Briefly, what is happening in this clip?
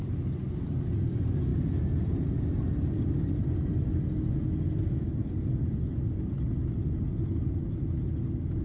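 Jet airliner cabin noise.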